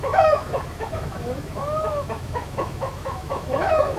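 Chickens clucking faintly in a pen, a run of short clucks about three or four a second, with a louder call about half a second in.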